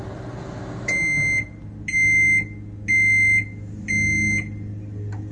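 GE Spacemaker II microwave oven humming through its defrost cycle. About half a second in, the running noise drops away and it sounds four high, steady beeps about a second apart, signalling that the cycle has finished. Near the end a loud clack as the door-release button is pressed and the door pops open.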